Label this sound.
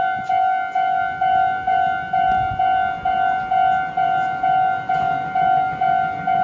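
level crossing bell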